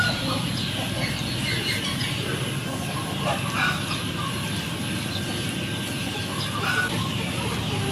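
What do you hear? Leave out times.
A kitchen knife slicing through boiled pork belly on a wooden chopping board, over a steady background.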